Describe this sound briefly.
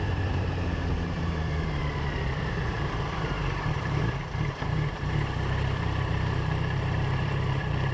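Yamaha FZ1 inline-four through an aftermarket LeoVince GP-Style exhaust, heard from on the bike: the engine runs steadily at road speed.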